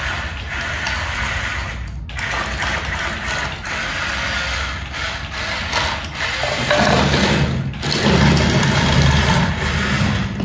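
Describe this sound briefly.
Small electric motor and plastic gearbox of a toy excavator-bulldozer whirring as it drives, its wheels rolling over stone and sand.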